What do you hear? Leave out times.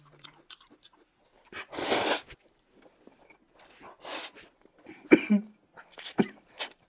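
Eating sounds: chopsticks and a spoon clicking against dishes, and chewing.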